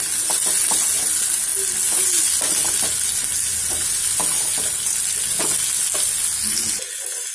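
Green capsicum pieces frying and sizzling in an aluminium kadai, stirred with a plastic spatula, with scattered scrapes and taps of the spatula against the pan over the steady sizzle.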